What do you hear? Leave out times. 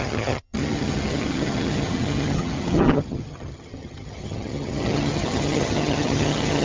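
Floodwater rushing steadily through a reservoir's bellmouth overflow spillway, swollen by storm rain, mixed with wind buffeting the microphone.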